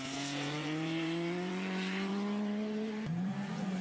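Race car engine accelerating, its note rising steadily; about three seconds in it breaks off abruptly and carries on at a lower pitch that slowly falls.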